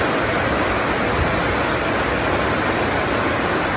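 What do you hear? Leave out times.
Heavy rain from an incoming typhoon falling in a steady, dense downpour, with the wind gusting through it.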